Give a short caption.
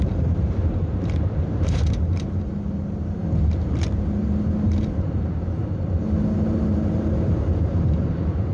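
Car driving, heard from inside the cabin: a steady low road and engine rumble.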